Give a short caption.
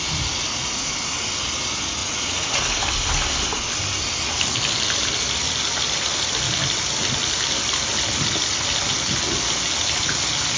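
Faucet water running steadily into a sink while a soapy sponge is squeezed and rinsed under the stream, with soft wet squishes from the sponge.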